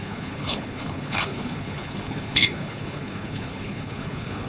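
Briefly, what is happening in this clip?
A few faint clicks and scrapes of a knife and fingers against a plate as a stuffed cheese paratha is cut and handled, over a steady low hum.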